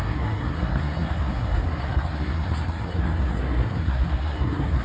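Steady low rumble of distant road traffic, with a faint low hum coming and going.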